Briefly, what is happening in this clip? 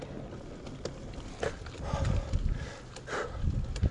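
Mountain bike riding over a rough dirt trail: rumbling tyre noise with many irregular knocks and rattles as the bike goes over bumps, and wind on the microphone.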